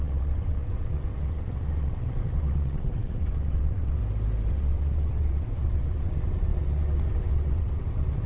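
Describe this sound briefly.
A Scania truck's diesel engine drones steadily, heard from inside the cab while driving, with road noise over it.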